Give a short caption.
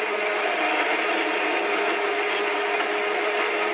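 Electric countertop blender running steadily, grinding a thick pale paste in its glass jar.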